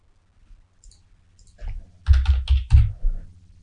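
A few computer keyboard keystrokes, starting about two seconds in, as a new order price is typed into a trading platform.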